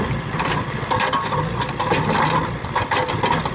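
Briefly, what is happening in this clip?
JCB 3DX backhoe loader's diesel engine running under load while the backhoe bucket pushes and scrapes through a pile of broken rock. Stones knock and clatter against each other and the bucket again and again.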